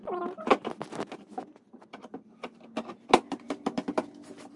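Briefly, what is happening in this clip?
Irregular plastic clicks and taps from handling a Maruti Suzuki Swift's tail-lamp housing, bulb holder and wiring as the lamp is refitted.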